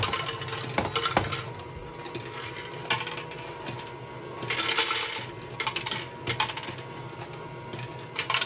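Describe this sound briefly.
LEGO Technic Great Ball Contraption cement-mixer module running: plastic balls rattle and clatter through the turning mixer barrel and drop out, in several bursts, over a steady whir of the plastic gear drive.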